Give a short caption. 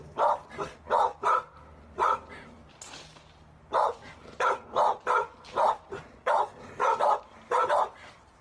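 Young pit bulls barking repeatedly, first in scattered single and paired barks.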